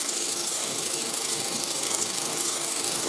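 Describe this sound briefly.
Stuart No.1 single-cylinder model steam engine running on compressed air: a steady hiss of exhausting air with the rattle of its moving parts.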